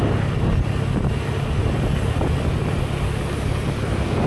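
Wind rushing over the microphone of a moving motor scooter, over the steady low drone of its engine cruising along the road.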